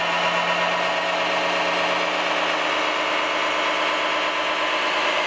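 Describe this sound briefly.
Idling diesel engine sound played by an RC model construction rig's sound module.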